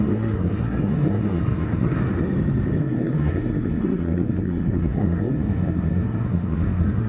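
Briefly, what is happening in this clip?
Motorcycle engine running while riding, its pitch shifting up and down with the throttle.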